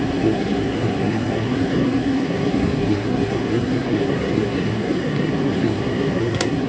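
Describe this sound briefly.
Steady mechanical drone of a running fan-type machine in the workshop.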